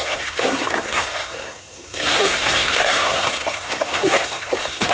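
Muddy water splashing and pouring as it is scooped up in a plastic bucket and tipped into a shallow metal tray. The splashing breaks off briefly about two seconds in, then resumes.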